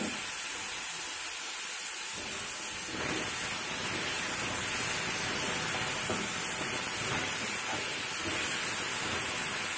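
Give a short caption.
Chopped tomatoes and onions frying in oil in a kadai, stirred with a spatula: a steady sizzling hiss with a few soft scraping strokes.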